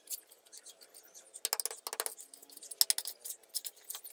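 A small hand tool scraping through loose dry soil and gravel, in two short clusters of scratchy strokes about one and a half and two and a half seconds in, with a few stray ticks around them.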